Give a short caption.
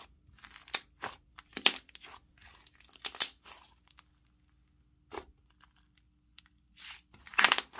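Thick green clay slime being stretched, squeezed and poked by hand, giving irregular sharp pops and crackles as the air bubbles in it burst.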